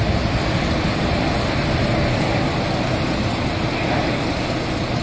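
Twin-engine jet airliner at takeoff power, a steady low jet rumble heard from behind as it climbs away, growing slightly fainter.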